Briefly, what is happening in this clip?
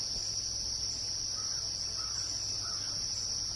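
Steady, high-pitched chorus of insects trilling together.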